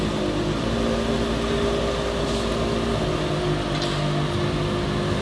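Ferrari 599 SA Aperta's V12 engine running at low revs as the car creeps along at walking pace. The engine note steps down to a lower pitch about three seconds in.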